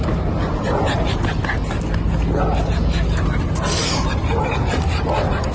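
A dog panting and whimpering as it is hugged and greets a person, with faint scuffling and clicks and a short breathy rush about three and a half seconds in.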